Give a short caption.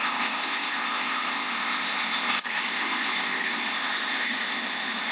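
Electric countertop blender running at full speed, churning strawberries, milk and ice into a milkshake: a steady motor hum over loud whirring.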